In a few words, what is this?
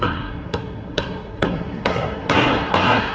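hammer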